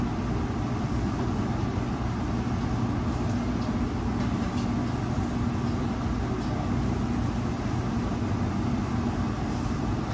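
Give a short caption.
Steady drone of a commercial kitchen exhaust hood fan running, with a low, even hum and no change in level; a few faint clicks sit on top.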